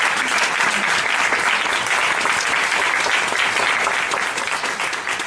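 Audience applauding: a dense, even clapping.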